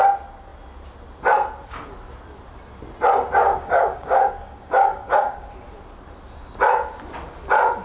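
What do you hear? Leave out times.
Dogs barking in short single barks.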